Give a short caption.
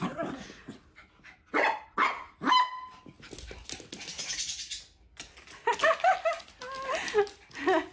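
Small dog barking excitedly during play zoomies: clusters of several sharp barks at a time, separated by short pauses.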